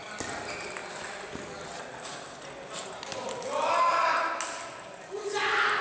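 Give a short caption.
Table tennis ball clicking back and forth off paddles and the table during rallies, in short runs of quick ticks.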